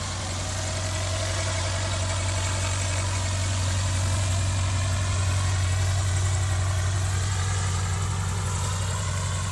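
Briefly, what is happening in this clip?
Cessna 150's four-cylinder piston engine and propeller running steadily at low taxi power as the plane rolls over grass.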